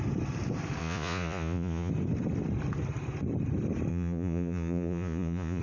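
Wind rumbling on the microphone during a motorbike ride, with the engine and road noise underneath, steady throughout.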